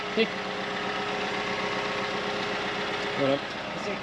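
John Deere tractor's diesel engine idling steadily.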